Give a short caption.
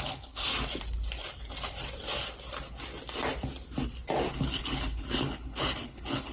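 Close-up ASMR crunching of humidifier freezer frost being bitten and chewed: a dense run of crisp, crackly bites, with a few sharper single cracks later on.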